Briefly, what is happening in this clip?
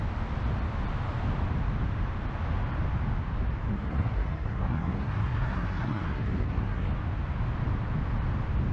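Steady road noise of a car driving through a road tunnel: a deep, constant rumble under a rushing hiss that swells a little now and then.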